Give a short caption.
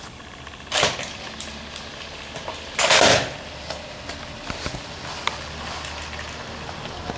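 Sony Aibo ERS-210 robot dog starting to move: clicks and short whirring bursts from its leg joints and servo motors.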